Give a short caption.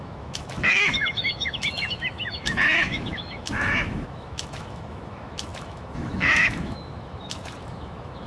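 A duck quacking.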